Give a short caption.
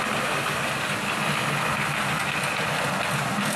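00 gauge model trains running on the layout track: a steady hum with rapid clicking from the wheels.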